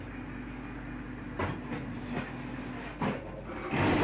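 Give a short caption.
4-15 concrete hollow block machine running.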